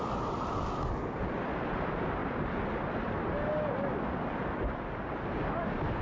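Rushing whitewater of a river wave as a kayak surfs it: a steady, loud roar of churning water, with wind buffeting the microphone.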